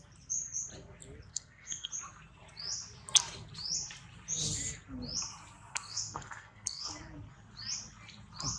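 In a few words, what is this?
bird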